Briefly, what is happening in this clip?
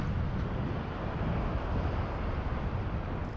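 Wind blowing on an action camera's microphone, a steady low rumble, with breaking surf on a sandy beach.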